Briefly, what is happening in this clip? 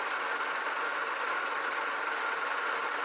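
1929 South Bend lathe running in back gear, its lowest spindle speed: a steady mechanical whir with a fast, even ticking on top.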